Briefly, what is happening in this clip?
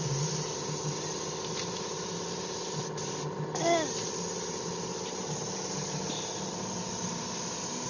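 Gravity-feed paint spray gun spraying paint onto a van's body panels: a steady hiss of compressed air and paint mist.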